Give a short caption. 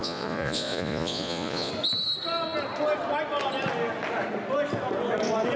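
Basketball game sounds in a gym: a ball bouncing on the court floor, short sneaker squeaks, and players and spectators shouting and talking throughout.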